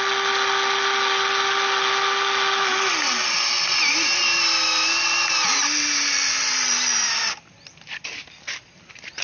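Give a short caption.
Electric gear motors of a Huina radio-controlled toy excavator whining as the boom and arm move, in several runs with short pauses, the pitch sagging during the later moves.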